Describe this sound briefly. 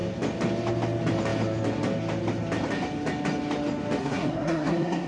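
A long freight train of oil tank wagons rolling past close by, its steel wheels clattering over the rail joints in a steady clickety-clack.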